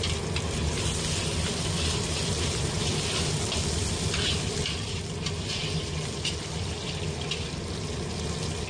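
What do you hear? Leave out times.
Cauliflower sizzling in hot oil in a large iron kadai, with a steady frying hiss and a metal spatula scraping and clicking against the pan.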